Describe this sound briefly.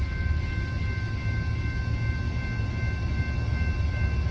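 Locomotive horn of an approaching BNSF double-stack freight train sounding for a grade crossing.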